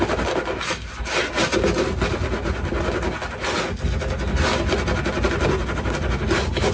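Shaving brush swirling and scrubbing soap lather over a stubbled face, a faint continuous bristly rubbing with a few louder swishes.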